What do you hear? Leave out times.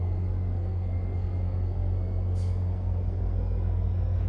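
MBTA commuter rail diesel locomotive idling with a steady low drone.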